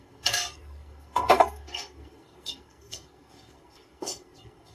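A utensil scraping and clinking against a dry kadai as crushed dry ginger is stirred during dry-roasting on a low flame. It comes as a handful of separate strokes, the loudest about a second in.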